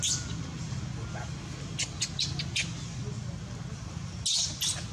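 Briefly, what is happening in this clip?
Newborn baby macaque crying in short, sharp, high-pitched squeals, about ten of them scattered irregularly.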